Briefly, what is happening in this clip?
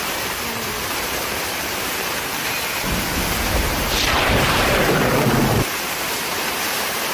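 Heavy tropical-storm rain pouring steadily onto a flooded street.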